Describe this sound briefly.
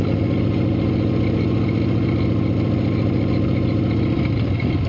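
Motorcycle engine running steadily, heard through a camera mounted on the bike.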